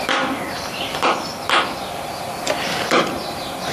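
Four sharp clicks over a steady low hiss as the wires and plugs between an MP3 player and a boombox's line-in hookup are handled and connected.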